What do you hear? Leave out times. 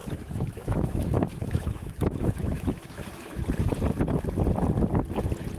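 Wind buffeting the microphone over water rushing and splashing along a small sailboat's hull while under sail. The level rises and falls unevenly.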